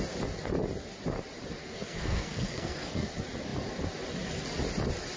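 Hurricane-force wind gusting across an open parking deck and buffeting the microphone in uneven surges, with wind-driven rain blowing through.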